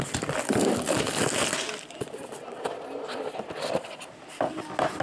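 Hands handling cardboard trading-card boxes and shrink-wrap on a table: rustling and scraping, loudest about a second in, then two sharp knocks near the end.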